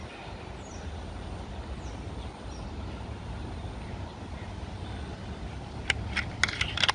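Steady low rumble of road traffic. About six seconds in comes a quick run of five or six sharp clicks.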